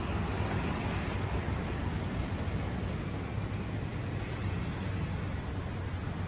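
Steady traffic and road noise from a moving vehicle on a city street: a low rumble under an even hiss.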